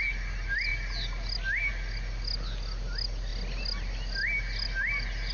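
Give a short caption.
Evening nature ambience.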